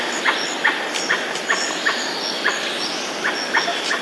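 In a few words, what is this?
bird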